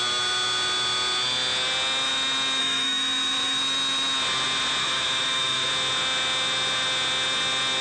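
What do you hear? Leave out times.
Brushless electric motor and propeller of a Bixler 3 foam RC plane whining steadily in flight, its pitch stepping up or down several times as the throttle is changed.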